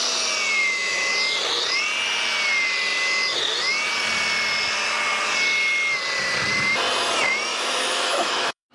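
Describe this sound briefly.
Multi-tool's pole chainsaw attachment running while cutting overhead branches.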